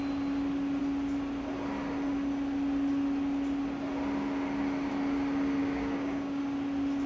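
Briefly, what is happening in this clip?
CT scanner's steady electrical hum, with a single strong low tone, as its motorised patient table drives the couch further into the gantry.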